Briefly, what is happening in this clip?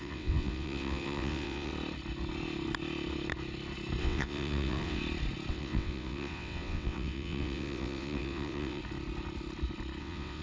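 Dirt bike engine running while the bike is ridden along a rough dirt trail.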